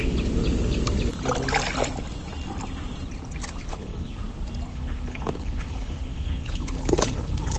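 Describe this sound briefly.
Shallow water lapping and splashing around floating plastic bottles, with a scatter of small clicks and splashes.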